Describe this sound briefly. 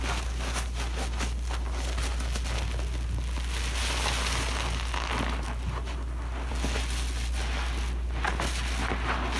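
Wet foam sponges soaked in thick detergent suds being squeezed and kneaded by hand: soft squelching with a dense crackle of many small bubbles, swelling a little with the harder squeezes.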